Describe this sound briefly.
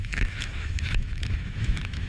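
Skis scraping and chattering over hard-packed, grooved snow while being towed uphill on a drag lift, with many sharp clicks and knocks throughout.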